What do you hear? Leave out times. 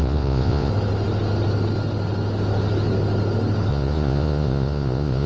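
Airboat engine running steadily at speed.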